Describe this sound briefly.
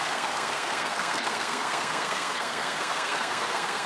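Stream water rushing and splashing over rock ledges in small cascades.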